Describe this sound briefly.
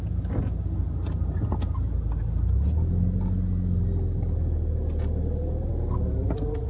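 1989 Nissan U12 Pintara driving, heard from inside the cabin: a steady low engine, exhaust and road rumble.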